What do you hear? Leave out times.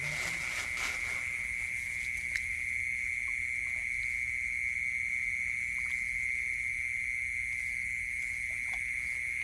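Steady, high-pitched chorus of night-calling animals running on without a break, over small splashes and clicks of hands working in shallow muddy water.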